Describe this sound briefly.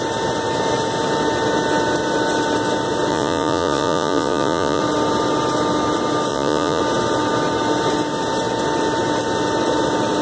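Komo VR510 Mach 1 CNC router spindle running steadily as it routes grooves into a white sheet. A steady whine sits over continuous cutting noise.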